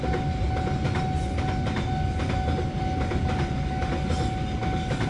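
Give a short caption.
A diesel locomotive passes.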